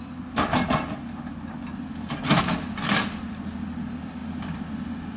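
Hyundai 220 crawler excavator's diesel engine running steadily as the bucket digs into the hillside, with two louder bursts of scraping and sliding earth about half a second in and again around two and a half seconds in.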